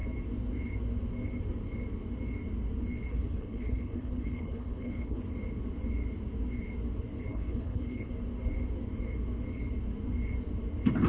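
Steady low hum of room noise, with a faint high chirp repeating about twice a second. Near the end come a couple of sudden knocks, the loudest sounds.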